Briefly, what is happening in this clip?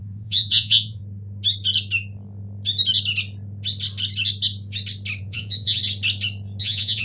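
Fledgling sooty-headed bulbuls giving begging calls.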